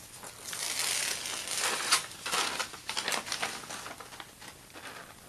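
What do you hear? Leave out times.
Plastic cover film on a diamond painting canvas crinkling and peeling off the sticky canvas as it is pulled back and handled, in faint, uneven rustles.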